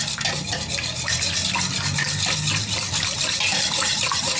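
Milk, eggs and ghee being stirred by hand in a stainless-steel mixing bowl: a wet swishing with irregular light scrapes and clicks of the utensil against the metal.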